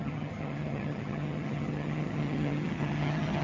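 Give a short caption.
Battered chicken pieces sizzling in a wok of hot oil.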